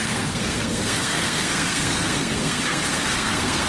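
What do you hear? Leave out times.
Mixed freight train's cars (boxcars, covered hoppers and flatcars) rolling past close by: a loud, steady rumble and rattle of steel wheels on rail.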